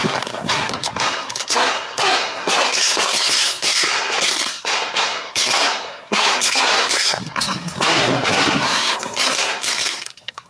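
.22LR rifle shots fired in quick succession, two or three a second, with sharp cracks and short echoes; the shooting stops near the end.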